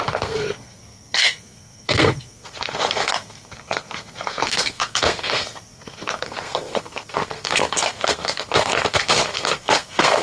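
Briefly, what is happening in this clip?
Crinkling and crackling of a plastic snack bag being worked open by hand, in irregular bursts with short pauses and a few sharper snaps.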